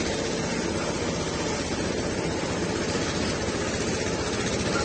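Small 5.5 hp engine of a single-axle tractor running steadily as the tractor drives along a dirt road, with an even, unbroken drone.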